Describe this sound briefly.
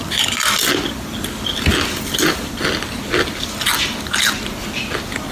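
A person biting and chewing a Pringles potato crisp.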